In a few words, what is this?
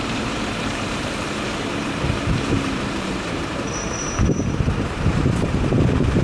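traffic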